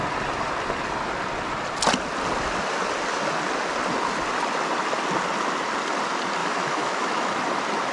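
Shallow, rocky river riffle rushing steadily over stones, with a single sharp knock about two seconds in.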